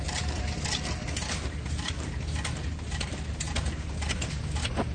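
An engine running, with a regular sharp click about twice a second over a steady low hum.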